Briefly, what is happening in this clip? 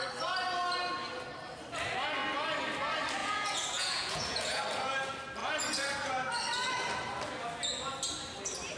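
A basketball bouncing on a gym's hardwood floor during play, several bounces echoing in a large hall. Players' and spectators' voices are heard nearly throughout.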